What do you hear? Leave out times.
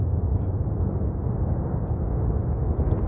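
Falcon 9 first stage's nine Merlin engines heard as a steady, deep, crackling rumble from miles away during ascent.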